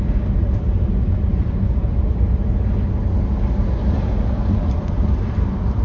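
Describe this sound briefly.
Steady low rumble of an idling vehicle engine, heard from inside the cabin.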